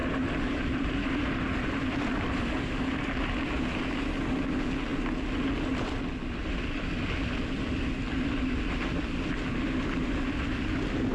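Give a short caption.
Wind rushing over the microphone and tyres rumbling on dirt and gravel during a fast downhill run, a steady noise with a strong low hum.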